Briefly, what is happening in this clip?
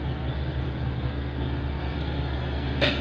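Diesel passenger train running up and past, its engine hum and rumble steadily growing louder as it nears.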